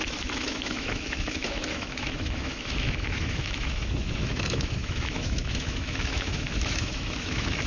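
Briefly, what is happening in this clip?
Mountain bike being ridden on a dirt trail, heard from a camera mounted on the bike or helmet: a steady rumble of tyres over dirt and stones mixed with wind on the microphone, and frequent small rattles and clicks from the bike.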